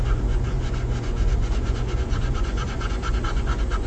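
Colored pencil rubbing hard on paper in rapid, even back-and-forth shading strokes.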